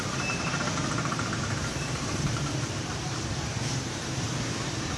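A motor vehicle's engine running steadily, with a continuous low hum and road noise.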